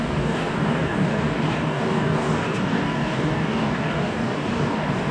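Steady din of a large wildebeest herd crossing a river: many low grunting calls blend together over the rush of fast-flowing water.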